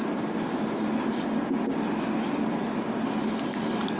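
Marker pen writing on a whiteboard: faint strokes with a couple of small taps, and a short, higher scratch of a longer stroke a little over three seconds in as the word is underlined.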